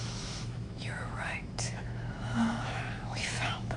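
Whispered, breathy voice sounds from a person shivering with cold, over a steady low hum.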